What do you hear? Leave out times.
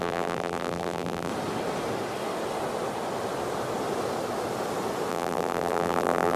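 Ocean surf on a beach.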